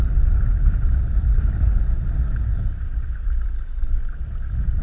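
Steady wind rumble on the microphone aboard a small skiff on open water, with a constant hiss higher up and no distinct knocks or calls.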